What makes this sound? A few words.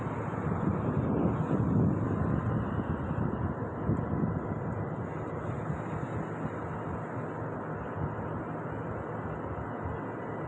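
machinery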